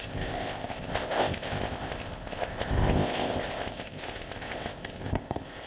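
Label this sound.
skis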